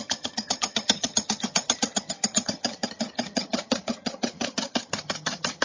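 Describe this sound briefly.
Wire balloon whisk beating a thick yogurt and egg batter in a glass bowl.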